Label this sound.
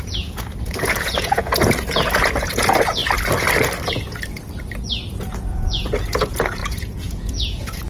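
birds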